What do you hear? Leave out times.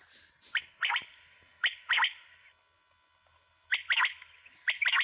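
Battery-powered quail caller playing recorded quail calls through horn loudspeakers.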